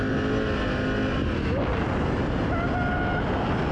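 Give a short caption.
Can-Am Renegade XMR 1000 ATV's V-twin engine running while riding along a dirt trail, with wind on the microphone.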